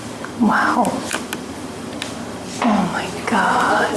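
Indistinct voices of people talking, with two short utterances that fall in pitch, about half a second and three seconds in, and a few light clicks.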